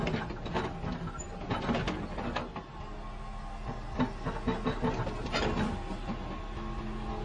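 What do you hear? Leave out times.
Hitachi EX120 hydraulic excavator's diesel engine running and rising in loudness under hydraulic load as the boom and arm work, with many metallic clanks and rattles from the steel tracks and bucket linkage.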